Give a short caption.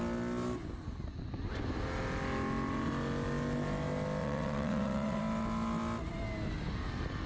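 Race car engine heard from the open cockpit at full throttle.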